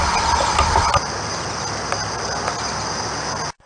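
Outdoor ambience with insects chirring in a steady high-pitched drone, over a low rumble that fades about a second in, with a few faint clicks. The sound cuts off abruptly just before the end.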